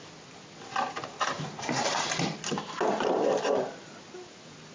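Hands handling the lathe's metal control box and its wire leads: a scattering of light clicks, knocks and rubbing, loudest about three seconds in.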